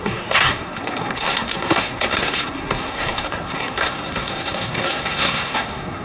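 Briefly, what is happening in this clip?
Trading card box being opened by hand.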